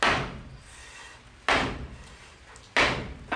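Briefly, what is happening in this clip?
Hammer striking wood.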